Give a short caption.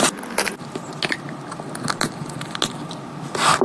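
Small hard items clicking, clinking and tapping as they are handled and set down.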